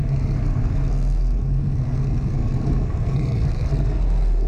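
Snowmobile engine running steadily under way, heard from aboard the moving sled: a loud, even low drone with constant noise over it.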